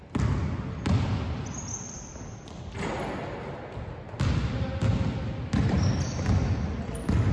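A basketball bouncing on a hardwood court in a large echoing sports hall, several irregular thumps, with short high squeaks of players' shoes on the floor.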